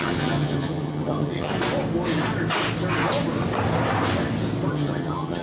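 A cardboard trading-card blaster box being opened and handled: scattered scrapes, rustles and clicks, the most distinct about two and a half seconds in, over a steady low hum.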